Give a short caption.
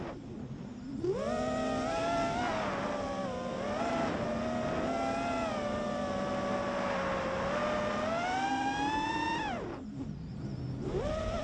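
FPV quadcopter's brushless motors whining, the pitch rising and falling with the throttle.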